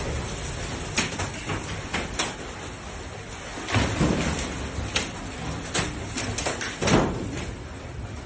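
Wind of a possible tornado blowing hard through an industrial building, with a string of loud bangs and clatters as the building is battered. The two loudest bangs come about four and seven seconds in.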